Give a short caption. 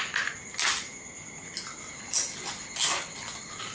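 Thin, crisp flatbreads cracking and crunching as pieces are snapped off a stack by hand and eaten, a dense run of sharp, brittle cracks.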